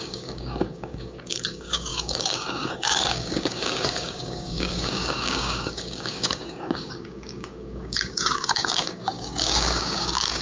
Sound effects > Human sounds and actions
Popcorn Eating
My own recording of a girl (me) taking popcorns from a bowl and eating them. Recorded whith the microphone of a Samsung Galaxy S23 Ultra smartphone.
eating, food, snack, chips, crunch, chew, eat, bite, munch, corn, popocorn